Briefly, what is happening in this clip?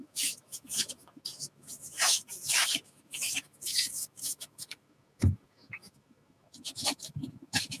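Gypsy Queen baseball cards being flipped through one after another in the hands, a fast, uneven run of soft flicks and ticks as each card edge slips off the stack.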